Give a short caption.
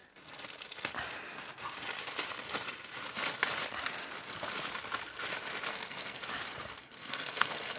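Plastic courier mailer bag being crinkled and torn open by hand, a continuous crackling of thin plastic.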